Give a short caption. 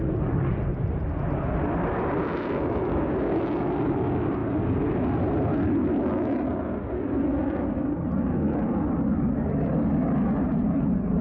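Eurofighter Typhoon FGR4 fast jet's twin Eurojet EJ200 turbofans in reheat, a loud continuous jet roar whose pitch slowly falls.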